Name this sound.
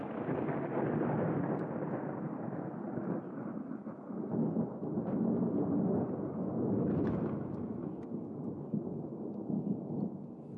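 thunder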